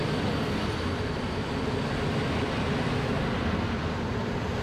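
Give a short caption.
A train passes close by at speed.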